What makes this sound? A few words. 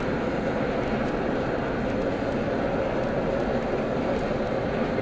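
car interior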